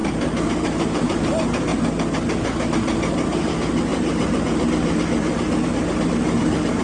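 Orange quarry chain-arm stone saw running steadily, a constant machine hum as its cutting arm is raised out of the stone block.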